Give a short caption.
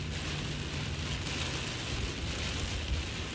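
Rain falling insanely hard on a car windshield.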